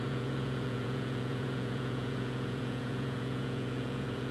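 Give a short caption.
Single-engine Lancair Columbia 300's engine and propeller droning steadily in cruise, heard from inside the cabin.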